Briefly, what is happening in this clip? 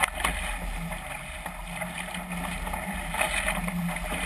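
Water rushing and splashing past the hull of a Chrysler Musketeer catamaran sailing fast through choppy waves, with spray hitting now and then and wind buffeting the microphone.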